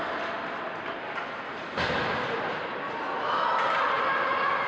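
Ice hockey game sound in a rink: a steady hubbub of spectators, one sharp knock of play about two seconds in, and crowd voices growing louder near the end.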